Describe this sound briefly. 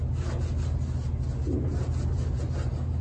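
A few scattered rubbing and scraping strokes of a hand working over the bare metal of a car hood's underside near the hinge.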